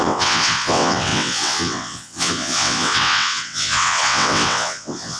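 A long-handled digging tool scraping and chopping through stony soil and loose rubble, with stones clattering. The strokes are rough and irregular, each lasting about half a second to a second.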